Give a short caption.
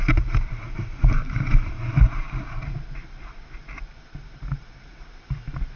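Handling noise from an action camera being set in place on a raft.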